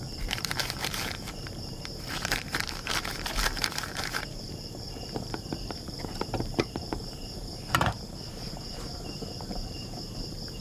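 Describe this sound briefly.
Insects chirping in a steady high drone.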